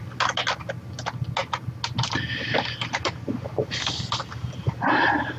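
Typing on a computer keyboard: faint, irregular key clicks as a shell command is keyed in.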